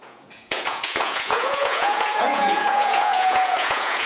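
The last notes of a live band fade out, then under a second in a club audience breaks into applause and cheering. A held cheering voice rises over the clapping in the middle.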